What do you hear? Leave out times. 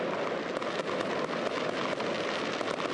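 Fireworks display.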